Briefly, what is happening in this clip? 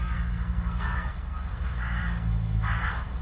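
Crows cawing: short calls repeated in irregular runs, over a low steady hum.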